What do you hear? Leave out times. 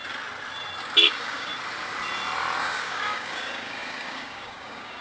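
City street traffic heard from a slowly moving motorcycle: a steady hum of engines and road noise.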